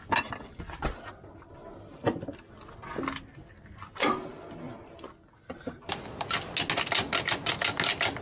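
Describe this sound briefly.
Socket wrench on the rusty wheel nuts of a tractor rim: scattered metal clinks and knocks, with a few sharp ringing strikes.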